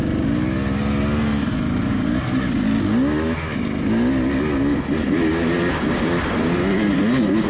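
Beta RR250 enduro motorcycle's engine pulling away and riding, revving up and down, its pitch rising and falling repeatedly with the throttle.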